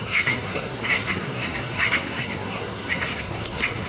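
Birds calling in short, scattered chirps, several a second, over a faint steady background noise.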